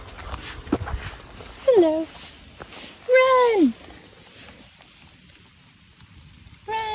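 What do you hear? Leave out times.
Footsteps of a hiker walking a damp dirt trail, a run of small ticks and knocks with a couple of sharper clicks.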